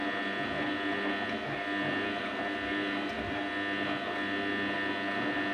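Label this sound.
washing machine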